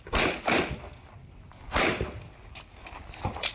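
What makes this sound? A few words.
pistol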